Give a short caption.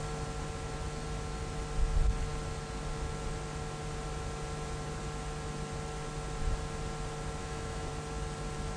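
Steady electrical hum of several fixed tones over a constant hiss, with no other sound standing out.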